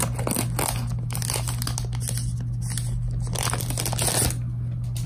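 Album packaging crinkling and rustling as it is handled and torn open, in irregular crackly bursts that are densest about four seconds in, then die away.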